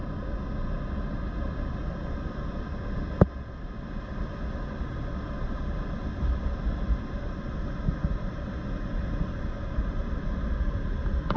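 Caterpillar C15 diesel of a boom truck running steadily to drive the crane's hydraulics as the boom swings and lowers, under a low, gusty rumble of wind on the microphone. A sharp click about three seconds in, and another just before the end.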